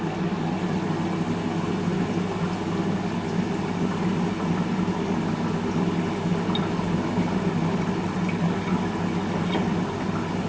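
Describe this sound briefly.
Front-loading washing machine moving water.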